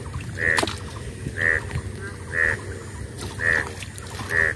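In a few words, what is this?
honking call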